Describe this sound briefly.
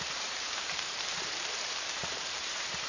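Steady rain falling on a surface: an even, bright hiss of many small drops with fine ticks of individual drops, unchanging throughout, with no thunder.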